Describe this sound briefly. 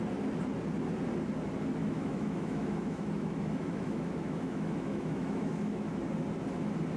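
A MARTA rapid-transit railcar standing at the platform, its air-conditioning and auxiliary equipment running with a steady, even hum.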